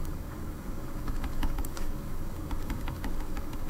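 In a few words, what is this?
stylus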